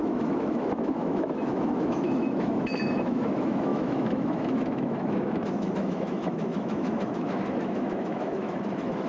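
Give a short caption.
Narrow-gauge 0-6-2 well tank steam locomotive running slowly round its train on the loop.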